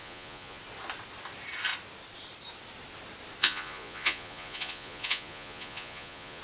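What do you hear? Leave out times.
Light clicks and taps of small 1:50 scale model excavator boom parts being handled and set down on a wooden desk.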